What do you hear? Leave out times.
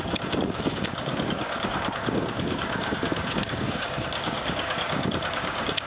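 John Deere 80's two-cylinder diesel engine running steadily under load as the tractor pulls a moldboard plow, breaking sod.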